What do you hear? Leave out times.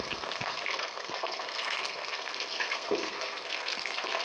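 Chicken pakoras deep-frying in hot oil in a steel wok: a steady sizzle with fine crackling throughout.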